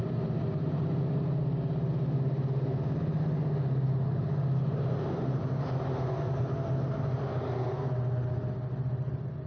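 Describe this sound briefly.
Twin WDG4D diesel-electric locomotives hauling a freight train, their engines droning steadily and growing louder as they approach.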